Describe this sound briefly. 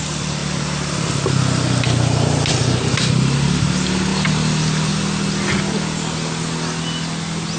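Loose stone blocks knocking and clinking a few times as they are shifted by hand.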